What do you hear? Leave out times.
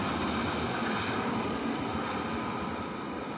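Citilink Airbus A320 jet airliner passing low overhead on landing approach with its gear down.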